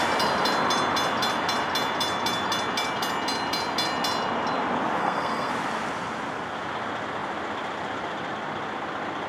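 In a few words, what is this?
crossing bell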